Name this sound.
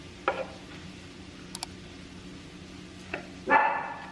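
dog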